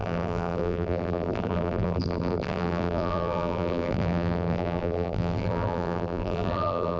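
Irregular sharp strikes of a volleyball being played, echoing in a large indoor sports hall, with players' voices calling out.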